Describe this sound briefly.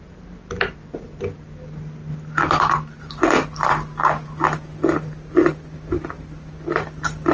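Close-up biting and chewing of crunchy white sticks dipped in chocolate sauce.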